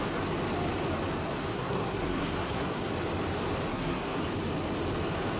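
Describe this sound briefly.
Fire engine's diesel engine running steadily in a loud, even drone while it stands hooked to a hydrant.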